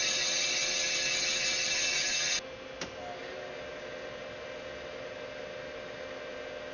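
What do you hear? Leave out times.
Cylinder boring machine running on an AMC 258 straight-six's cast iron block: a steady motor hum.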